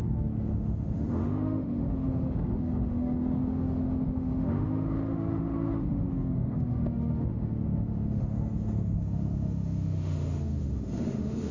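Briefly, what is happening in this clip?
Can-Am Renegade ATV's V-twin engine running under way on a trail, its pitch falling and rising several times as the throttle is eased and opened again.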